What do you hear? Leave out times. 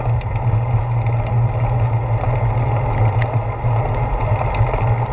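Steady low rumble of wind and road vibration picked up by a handlebar-mounted GoPro as a bicycle rolls along a paved path, with small ticks and rattles throughout.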